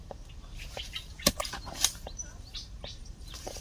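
Scattered light scrapes and ticks of a hand digging tool working dry forest soil, with two sharper strikes about a second and a half and two seconds in. A faint bird chirp comes through among them.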